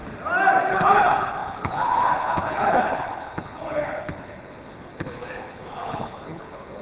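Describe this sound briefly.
A basketball being dribbled on a wooden gym floor: a string of short bounces.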